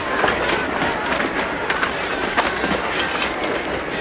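Busy commotion: many irregular knocks and clatters over a steady rushing noise, with voices mixed in.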